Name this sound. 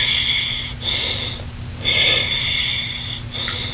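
floorboards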